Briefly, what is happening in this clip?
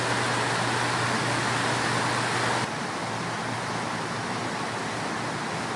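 Water splashing down a rock cascade into a shallow pool, a steady rushing.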